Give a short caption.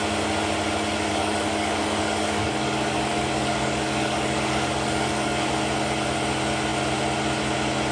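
Milling machine spindle running steadily while a hand-ground T-type cutter mills a slot in a plastic part, a steady machine hum with several fixed tones.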